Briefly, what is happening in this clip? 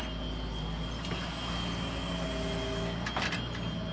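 Hydraulic excavator's diesel engine running steadily under load, with a hydraulic whine that wavers up and down in pitch as the arm works.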